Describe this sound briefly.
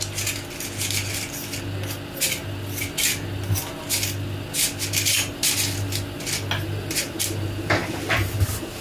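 Metal teaspoons clicking and scraping against each other and against a glass bowl as sticky chocolate-coated puffed rice is spooned into paper cupcake cases.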